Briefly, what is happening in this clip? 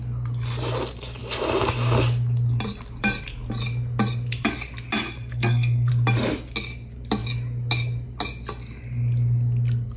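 A person eating Chapagetti noodles: chewing and slurping, with chopsticks and a spoon clicking against a ceramic bowl.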